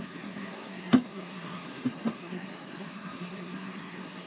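Knocks and bumps of a plastic breader bowl being shaken and handled, with chicken wings and breading inside. There are a few knocks in the first couple of seconds, the loudest about a second in, over a steady fan hum.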